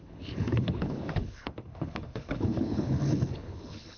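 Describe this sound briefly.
Skateboard wheels rolling on a plywood bank ramp.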